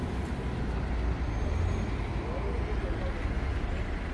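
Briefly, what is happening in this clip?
Road traffic noise on a busy city street: vehicle engines running and passing as a low, continuous rumble.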